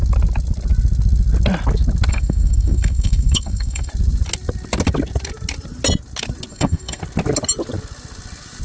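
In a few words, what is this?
tools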